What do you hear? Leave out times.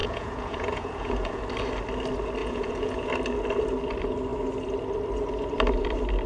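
Bicycle rolling over pavement, heard from a camera mounted on the bike: a steady rolling noise with scattered sharp knocks and clicks.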